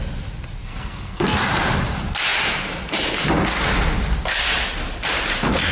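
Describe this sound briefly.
A group of children doing body percussion.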